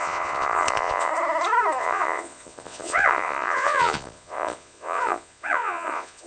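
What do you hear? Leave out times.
Newborn Australian Shepherd puppies crying and squealing: a string of short, high whining cries that rise and fall in pitch, one after another with only brief pauses.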